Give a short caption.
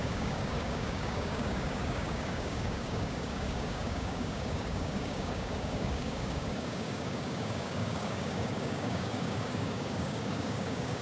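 Victoria Falls, the Zambezi River pouring over the cliff into the gorge, in a dense, steady rush of falling water.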